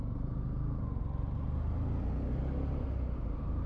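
Yamaha motorcycle engine running steadily as the bike rides along a highway, with wind and road noise rushing past.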